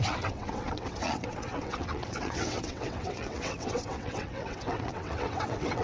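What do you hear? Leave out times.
Several stray dogs panting close by as they crowd around.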